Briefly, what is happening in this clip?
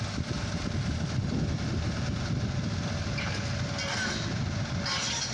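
Kobelco SK75 excavator's diesel engine running steadily under load as the machine crawls on its tracks up a loading ramp, with a steady whine.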